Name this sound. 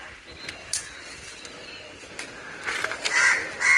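crow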